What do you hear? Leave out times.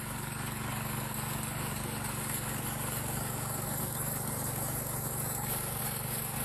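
Small petrol engine on a home-built radio-controlled lawn mower running at a steady speed while the mower drives about.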